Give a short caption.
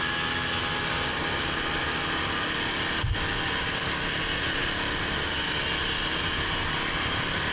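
Off-road vehicle's engine running as it rides a rough dirt trail.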